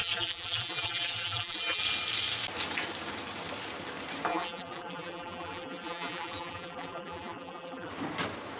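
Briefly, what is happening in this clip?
Eggplant (brinjal) pieces frying in hot oil in a steel kadai.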